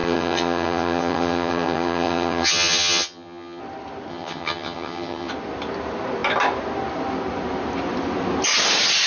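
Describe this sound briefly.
Compressed air hissing out of a train's air-brake hose during uncoupling.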